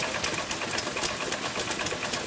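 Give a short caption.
Several vintage Japanese stationary kerosene engines (hatsudōki) running together, making a fast, even clatter of regular ticks and pops that holds steady throughout.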